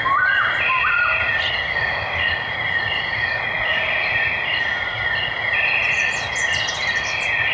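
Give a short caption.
Insects chirping in a steadily repeating pattern over a constant high tone.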